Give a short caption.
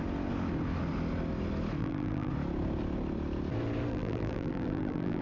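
Honda CRF450RL's single-cylinder four-stroke engine heard from the rider's own bike on the move.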